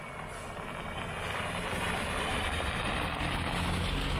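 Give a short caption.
A car driving past on a dirt road.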